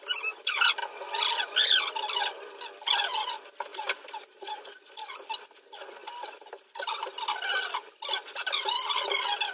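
Gift wrapping paper rustling and crinkling around a box, with adhesive tape pulled squeaking off its roll, in several irregular bursts with short pauses between them.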